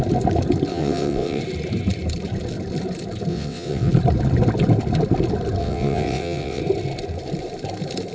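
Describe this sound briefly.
Scuba diver breathing through a regulator underwater.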